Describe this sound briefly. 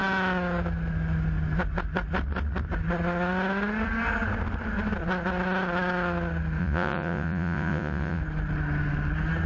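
IAME Parilla 125cc KZ shifter kart's two-stroke engine heard on board at racing speed. It revs up and falls back over and over as the kart accelerates out of corners and brakes into the next.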